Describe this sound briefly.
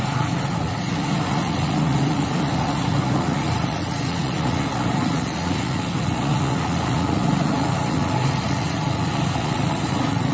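Air ambulance helicopter on the ground with its engines running and rotors turning: a steady high turbine whine over a fast, even rotor beat.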